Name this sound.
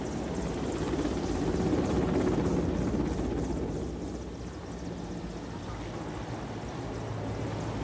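helicopter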